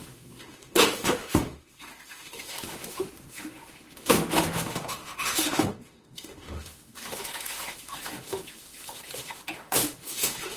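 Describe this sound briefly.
Water running from the tap into a stainless steel sink while dishes are washed by hand, with a sponge scrubbing a metal plate and loud clatters of dishes now and then.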